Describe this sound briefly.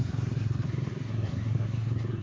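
Jet ski engine running steadily at low speed.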